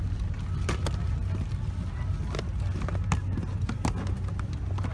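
Steady low rumble of a Boeing 777 airliner cabin, with a scattering of sharp clicks and taps from hands handling the plastic seat-back tray table and plastic wrapping.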